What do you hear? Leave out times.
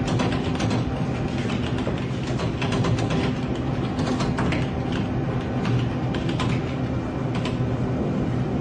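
Typing on a computer keyboard in uneven bursts of rapid key clicks with short pauses between, over a steady low hum.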